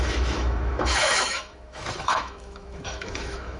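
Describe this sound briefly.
Handling of wooden siding boards, with knocks and a sharp click.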